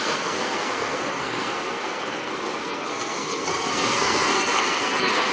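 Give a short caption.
Sea surf breaking on a sandy beach.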